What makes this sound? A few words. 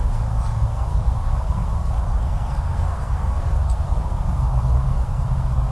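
horse hooves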